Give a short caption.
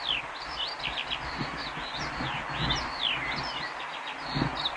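Many small birds chirping and calling at once, a dense run of short downward-sweeping chirps, over a low rumble of wind on the microphone.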